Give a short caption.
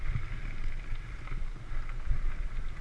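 Wind rushing over the microphone of an action camera mounted on a mountain bike at speed, over the rumble of knobby tyres rolling on a gravel road.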